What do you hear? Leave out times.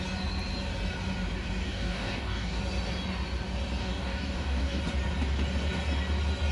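Open-top hopper cars of a long freight train rolling past, a steady rumble of steel wheels on the rails.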